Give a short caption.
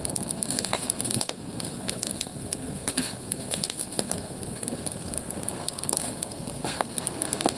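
Small wood campfire of split kindling crackling, with frequent irregular sharp pops and snaps.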